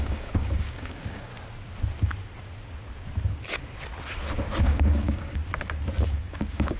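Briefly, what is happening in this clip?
Low rumble on a helmet-mounted camera's microphone.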